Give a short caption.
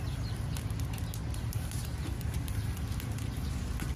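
Charcoal grill under rotisserie chickens crackling, with scattered sharp pops and ticks over a steady low rumble.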